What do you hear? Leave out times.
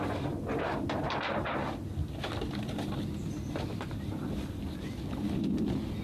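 Small handling noises from art supplies and the table.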